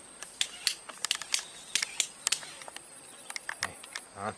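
A freshly hooked fish flapping on the line and dragged through grass and leaves: an irregular run of sharp ticks and crackles. A steady high insect drone runs behind.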